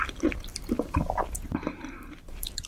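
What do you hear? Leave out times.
Close-miked chewing of raw shrimp.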